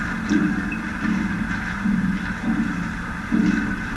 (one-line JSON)
{"title": "Fluxus bridge, Vilnius, Lithuania, contact", "date": "2019-10-18 17:40:00", "description": "contact microphones on metalic construction of so-called Fluxus Bridge", "latitude": "54.68", "longitude": "25.30", "altitude": "96", "timezone": "Europe/Vilnius"}